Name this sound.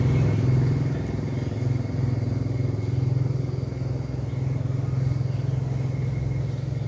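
engine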